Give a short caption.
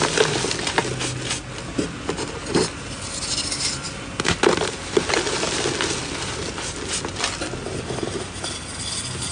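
Blocks of gym chalk crushed and crumbled between the fingers into loose powder: soft, dry crunching and crumbling broken by irregular sharp snaps.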